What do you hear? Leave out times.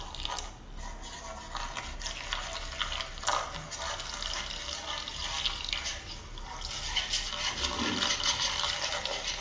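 Thin stream of water poured into a stainless steel mixing bowl of flour mix, with light clicks of wooden chopsticks stirring against the bowl.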